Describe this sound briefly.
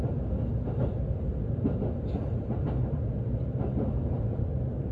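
Running noise of a JR East E531-series electric train at speed, heard from inside the passenger car: a steady noise of the wheels on the rails.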